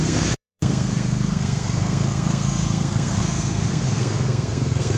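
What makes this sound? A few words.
engine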